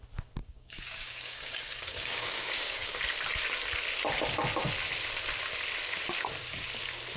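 Chopped onions hit hot canola oil in a metal pot and start sizzling loudly about half a second in, then fry steadily while a spatula stirs them, knocking on the pot a few times around the middle.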